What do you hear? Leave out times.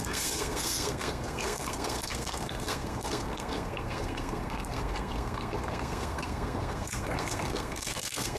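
Close-miked eating of grilled chicken: irregular biting, chewing and wet mouth sounds.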